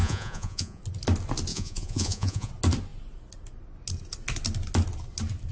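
Typing on a computer keyboard: irregular keystrokes, thinning out a little past halfway before a quicker run of keys.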